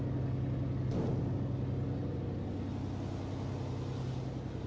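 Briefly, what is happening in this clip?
Kirovets K-701 tractor's diesel engine starting.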